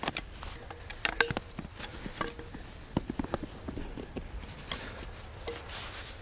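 Gloved hands digging and scraping fresh snow off rock, making irregular crunches and scrapes over a low steady rumble.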